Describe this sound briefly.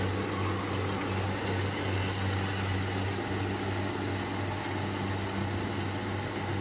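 Kubota DC-70 combine harvester's diesel engine running steadily under load with a low hum as it drives into the rice and cuts.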